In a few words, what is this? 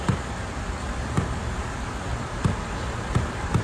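hand drum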